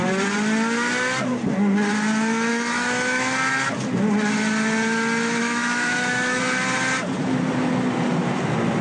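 Subaru Impreza WRX STI's turbocharged flat-four and exhaust, heard from inside the cabin under hard acceleration, the note climbing in pitch with the revs. Two upshifts, about one and a half and four seconds in, each drop the pitch before it climbs again; about seven seconds in the throttle eases and the note settles to a steady drone.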